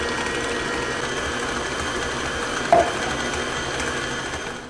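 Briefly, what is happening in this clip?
Small electric motor running steadily.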